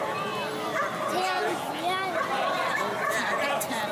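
A dog barking in short, repeated barks while it runs, with people's voices in the background.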